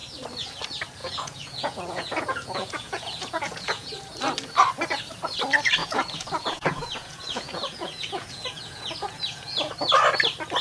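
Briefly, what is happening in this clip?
A flock of chickens clucking softly as they feed, with a dense patter of quick taps from beaks pecking grain out of a bamboo trough.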